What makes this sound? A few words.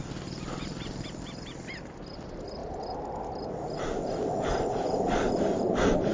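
lion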